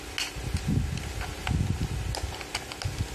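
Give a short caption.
Handling noise from the plastic case of an Aneng M118A multimeter: irregular light clicks and rubbing as fingers work the black flap and battery cover on its back.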